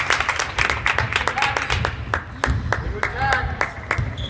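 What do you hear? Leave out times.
Basketball game in a reverberant gym: the ball bouncing on the hardwood floor, sneakers squeaking and players calling out.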